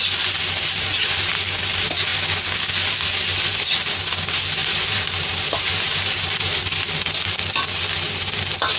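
Fried rice with lettuce sizzling in a hot wok, stirred and turned with a metal ladle that scrapes and taps against the pan at irregular moments.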